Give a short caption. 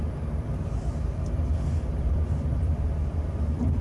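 Scania K360 coach's 13-litre DC13 inline-six turbodiesel running on the move, heard from the driver's cabin as a steady low rumble.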